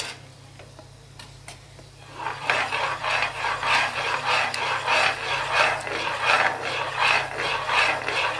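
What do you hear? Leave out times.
Metal ladle stirring and scraping round a kadhai of thickening milk and butterscotch powder, kept moving so it blends smoothly.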